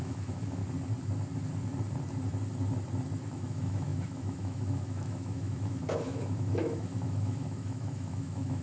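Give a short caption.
Stove running steadily under a tawa with a paratha cooking on it: a continuous low rumble.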